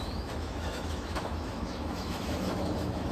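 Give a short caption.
Steady outdoor background noise with a few faint bird chirps, and a few brief soft swishes and a light click as the arms move through blocks.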